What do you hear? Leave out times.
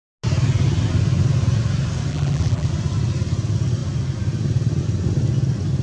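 Steady low drone of motor-vehicle engines, like motorbike traffic running continuously.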